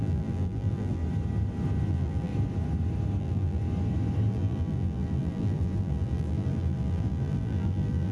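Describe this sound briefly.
Boeing 737-800's CFM56 jet engines heard from inside the cabin, spooling up to takeoff power.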